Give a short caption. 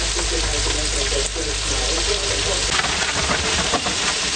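Floured chicken pieces frying in hot oil in a frying pan on a gas stove: a steady, crackling sizzle.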